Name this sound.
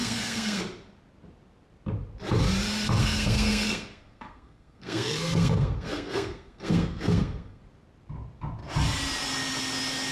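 drill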